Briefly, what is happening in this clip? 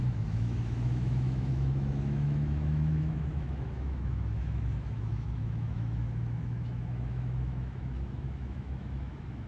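Road traffic.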